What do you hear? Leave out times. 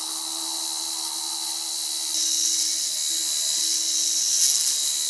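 Rotary tool spinning a brass wire brush wheel against rusty steel gun parts: a high motor whine that sags and recovers in pitch as the brush bears on the metal, over a steady scratchy hiss from the wire bristles.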